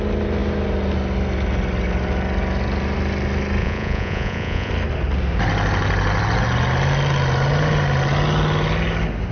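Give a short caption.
Off-road vehicle engine running under load, its pitch rising and dropping back again and again as it revs through the gears. The sound changes abruptly several times.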